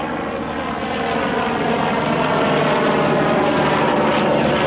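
Steady engine drone with an even pitched hum, growing louder over the first three seconds and then holding.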